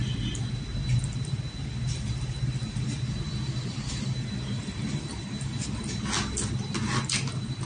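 Eating sounds: a person chewing food, with a few short wet mouth smacks about six to seven and a half seconds in, over a steady low hum.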